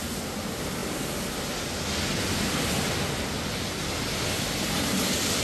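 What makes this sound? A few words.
rushing noise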